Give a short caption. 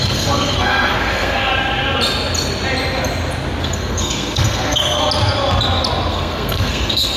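Indoor basketball game on a hardwood gym floor: the ball bouncing, sneakers squeaking and players calling out in an echoing hall.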